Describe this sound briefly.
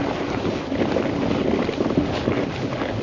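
Mountain bike being pedalled along a dirt singletrack.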